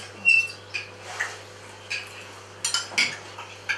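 Knives and forks clinking against china plates as several people eat, in scattered light clicks, with one brief ringing clink about half a second in.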